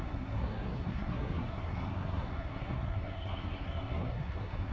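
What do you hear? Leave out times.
Motorbike engine running steadily while riding, under heavy low wind rumble on the microphone.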